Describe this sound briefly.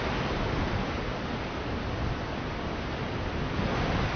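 Fast, muddy river rushing over rocks through rapids: a steady wash of water noise.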